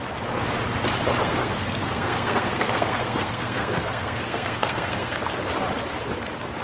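Wind and water rushing past a sailing yacht under way, an even rushing noise that fades in at the start and holds steady.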